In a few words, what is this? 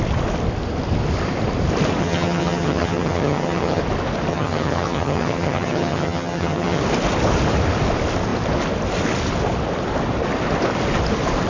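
wind and waves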